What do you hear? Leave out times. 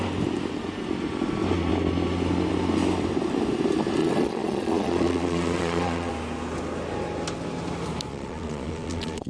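Case IH Puma 210 tractor's six-cylinder diesel engine running steadily as it pulls a digestate tanker past.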